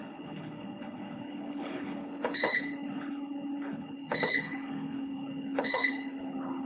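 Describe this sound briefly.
Platinum solar inverter's touch-panel buttons beeping as they are pressed.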